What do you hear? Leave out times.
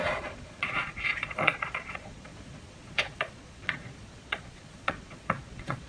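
Small sharp clicks and taps of steel pocket screws being set by hand into pocket holes in a wooden shelf board.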